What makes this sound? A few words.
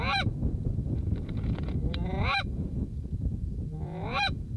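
geese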